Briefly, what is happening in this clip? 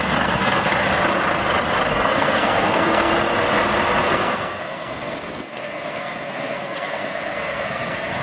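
Heavy truck diesel engines running as tractor units pull out and drive past.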